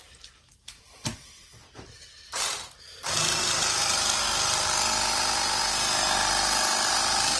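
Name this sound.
electric fillet knife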